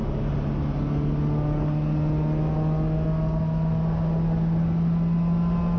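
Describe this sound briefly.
Race car engine heard from the driver's seat under hard running.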